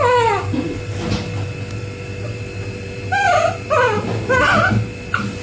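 Baby monkey calling: one high call sliding down in pitch about half a second in, then a run of three or four short wavering cries about three and a half seconds in.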